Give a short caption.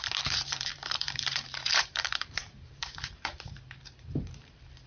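Foil trading-card pack wrapper crinkling and tearing as it is pulled open by hand.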